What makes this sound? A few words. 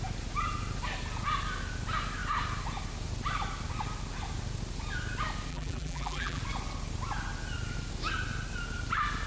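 dog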